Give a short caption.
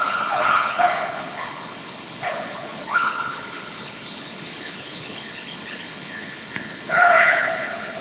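A pack of hounds baying on a rabbit's trail, faint and distant.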